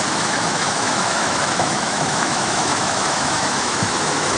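Water pouring and splashing steadily from the water-park's sprays and slides.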